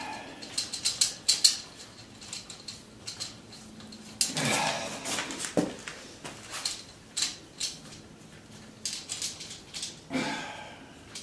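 Irregular metallic clicks and rattles from a garage door opener's roller drive chain and its steel rail as the chain is handled and fastened at the rail's end, with a few longer clinking, scraping runs among the sharp clicks.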